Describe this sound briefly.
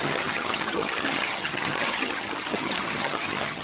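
Water rushing and lapping against the hull of a small sailing dinghy under way: a steady wash with a few small splashes.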